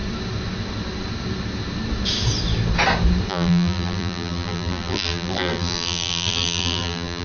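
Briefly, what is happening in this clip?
Irregular clicks and knocks in the cab of an NS SGM Sprinter electric train over a low steady rumble.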